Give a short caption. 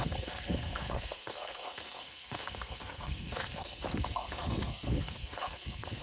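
Footsteps on a dry dirt and gravel track, uneven and irregular, over a steady high-pitched chorus of summer insects.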